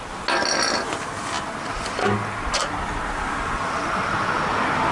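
Metal-on-metal clinks from hand tools and a connecting rod cap being taken off the crankshaft of a worn Ford 400 V8. There is a short ringing clink about half a second in, then a sharp knock about two seconds in and a lighter click just after.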